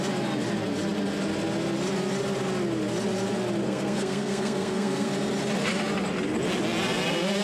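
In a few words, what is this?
motocross bike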